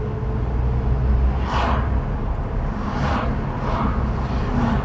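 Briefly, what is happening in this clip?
Car driving on city streets: a steady low engine and road rumble.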